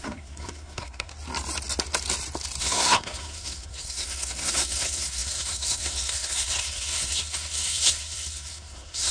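Heavy-duty aluminium foil rustling and crinkling as it is pulled off the roll and spread out, with louder crackles about three seconds in and near the end.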